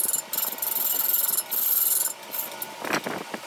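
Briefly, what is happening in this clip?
Turning tool cutting into a large ebony root blank spinning on a big wood lathe.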